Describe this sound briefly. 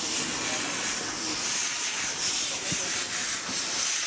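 Miniature steam locomotive venting steam: a loud, continuous hiss that swells and dips slightly.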